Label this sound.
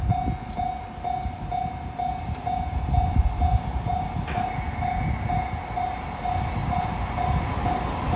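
crossing bell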